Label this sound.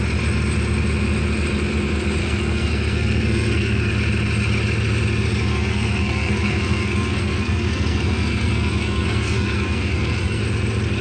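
diesel locomotive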